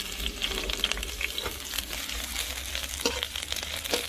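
Sliced garlic sizzling in hot oil in a wok: a steady hiss with small crackling spatters, and a metal ladle stirring and scraping the pan now and then.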